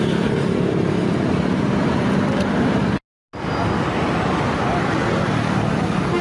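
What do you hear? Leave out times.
Busy road traffic: a steady wash of passing cars and motorbikes.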